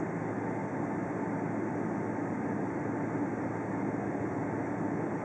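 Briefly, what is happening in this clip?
Steady cabin noise inside a Boeing 777-300ER taxiing: the drone of its GE90 engines at taxi power and the rumble of the rolling airliner, with a faint steady whine.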